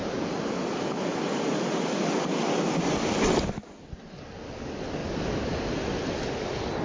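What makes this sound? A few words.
river water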